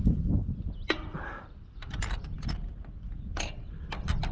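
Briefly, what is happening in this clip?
Scattered metal clicks and clinks of hardware being handled: U-bolts, nuts and a steel clamp bracket being fitted on a galvanized antenna mast, over a steady low rumble.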